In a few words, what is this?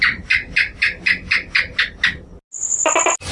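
animal chirps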